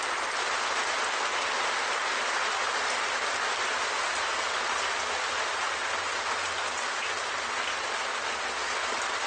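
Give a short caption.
Steady rain falling on a perspex shed roof: a dense, even patter with individual sharper drop hits standing out here and there.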